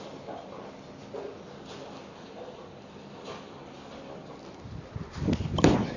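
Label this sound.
bowling ball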